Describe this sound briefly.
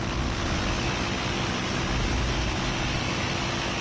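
Paramotor's two-stroke engine and propeller running steadily in flight, a constant drone over a rushing noise.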